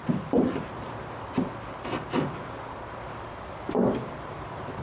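Wooden soffit board knocking against the rafters as it is pushed and tapped into place overhead: a handful of short dull knocks, the loudest nearly four seconds in. Insects buzz steadily in the background.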